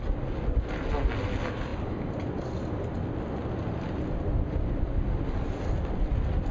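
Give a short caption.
Strong gusty wind buffeting the microphone: a loud, steady rushing noise with low rumbling that swells in a few gusts.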